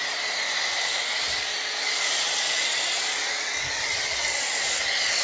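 Electric pressure washer running and driving a foam cannon, spraying thick car-wash foam in a steady loud hiss with a high whine held over it.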